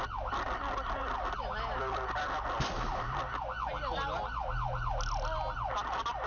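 Rescue vehicle's siren wailing up and down, switching to a fast yelp about three and a half seconds in and then back to a slower wail. Two sharp gunshot cracks cut through it, one about half a second in and the other about two and a half seconds in.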